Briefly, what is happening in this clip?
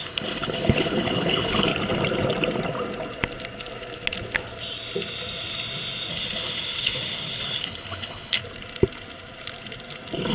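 Scuba diver breathing through a regulator underwater: a hiss on each inhale.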